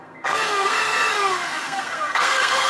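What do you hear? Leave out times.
Cordless drill's motor and chuck gearbox, out of its casing and run on 12-volt AC from a transformer, whirring in three surges.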